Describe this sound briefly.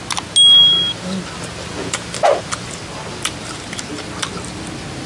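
A person eating shrimp with chili sauce: wet lip smacks and sharp mouth clicks while chewing.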